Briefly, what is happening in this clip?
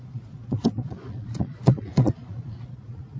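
Computer keyboard being typed on: a dozen or so separate keystroke clicks at an uneven pace, some in quick runs of two or three, with short pauses between.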